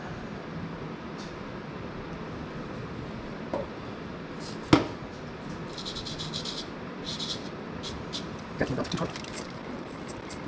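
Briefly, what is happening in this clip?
Sandpaper hissing against the inside of a turned wooden bowl spinning on a wood lathe.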